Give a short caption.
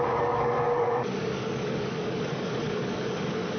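Steady jet-engine and airflow noise inside the cockpit of a Su-25 attack jet in flight: a loud rushing roar with a held whine, its level and tone shifting abruptly several times.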